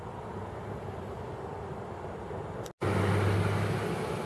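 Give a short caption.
Road traffic noise.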